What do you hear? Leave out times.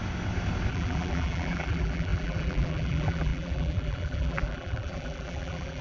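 Motorcycle on the move: the engine runs under a steady rush of wind noise, its pitch rising and falling with the revs.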